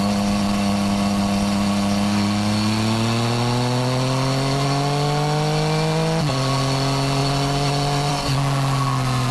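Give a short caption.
2015 Yamaha MT-09 Tracer's 847 cc inline-three running through an Akrapovic titanium full exhaust system, heard from the rider's seat. The engine note climbs steadily under acceleration and falls away as the throttle is eased off, several times over, with short breaks and sudden drops in pitch at gear changes.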